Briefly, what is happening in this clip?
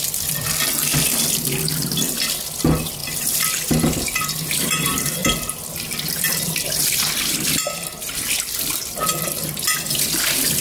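Tap water running steadily into a stainless-steel sink while a ceramic plate is washed by hand, with a few sharp knocks as the plate is handled against the sink.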